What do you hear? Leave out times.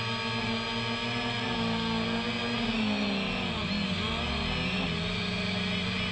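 DJI F330 quadcopter's brushless motors and propellers whining steadily, recorded from on board the drone.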